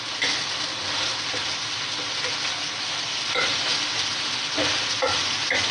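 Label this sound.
hiss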